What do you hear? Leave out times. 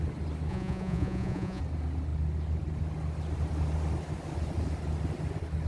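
Steady low drone of a boat engine, with an even hiss of wind and water over it.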